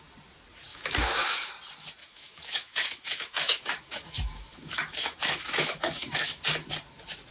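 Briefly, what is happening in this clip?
Tarot deck being shuffled by hand.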